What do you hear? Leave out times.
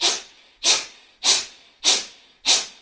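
Kapalabhati breathing.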